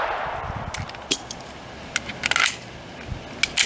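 The echo of a .22 pistol shot fades out, then a Glock 44 clicks and clacks several times as it is handled: a magazine change between strings of the drill, with the loudest pair of clacks near the end.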